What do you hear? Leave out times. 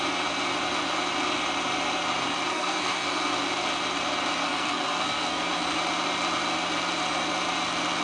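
Countertop electric blender running steadily at full speed, grinding a watery coriander and mint chutney into a smooth green paste.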